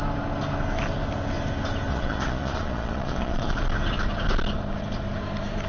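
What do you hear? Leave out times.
Mercedes-Benz Citaro city bus's diesel engine idling steadily while the bus stands at a stop, heard close behind the rear engine compartment.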